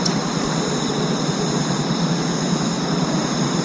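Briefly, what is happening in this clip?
Night insect chorus, a steady trilling at several high pitches.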